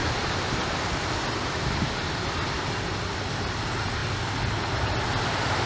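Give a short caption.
Steady rushing noise of an Airbus A330-300's Rolls-Royce Trent 700 jet engines at low power on the runway, mixed with wind noise on the microphone.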